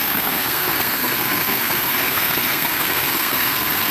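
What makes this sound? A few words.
rain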